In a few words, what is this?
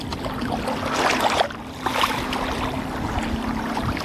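kayak splashing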